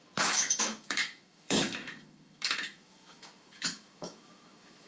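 A hammer striking a small plastic plug-in power adapter on a concrete floor to crack its case open. There are several sharp blows, the two hardest about a second and a half apart, then a few lighter knocks.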